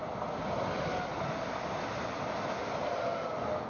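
Passenger train passing close by at speed: a steady rush of wheels on rail that swells to its loudest in the middle and eases off near the end, with a faint whine that dips slightly in pitch as it goes by.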